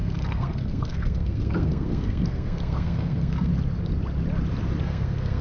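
Sea kayak being paddled: water splashing and trickling off a Greenland paddle and along the carbon-Kevlar hull in many small drips and splashes, over a steady low rumble.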